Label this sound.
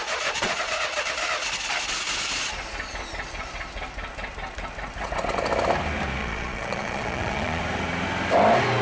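boat engine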